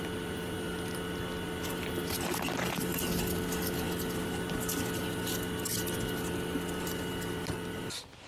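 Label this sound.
pipe fittings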